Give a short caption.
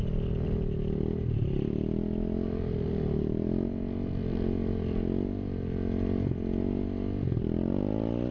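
Kawasaki KLX/D-Tracker's single-cylinder four-stroke engine being ridden, its revs rising and falling again and again, heard from on board the bike.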